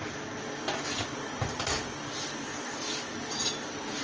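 Metal kitchenware clinking: a few light knocks and one sharp clink about two seconds in.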